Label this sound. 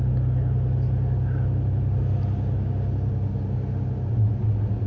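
truck engine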